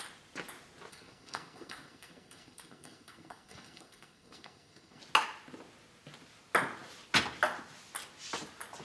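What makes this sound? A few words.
table tennis ball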